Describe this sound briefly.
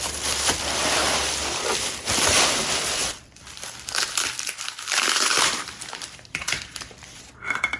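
Plastic bubble wrap crinkling and rustling as it is pulled off small metal tins of wet cat food.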